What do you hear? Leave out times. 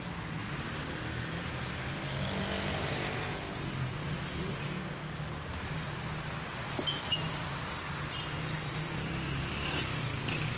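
Busy city street traffic: motor vehicles running steadily past.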